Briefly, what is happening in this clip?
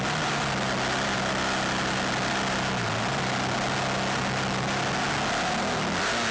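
Off-road vehicle's engine running loud and fairly steady.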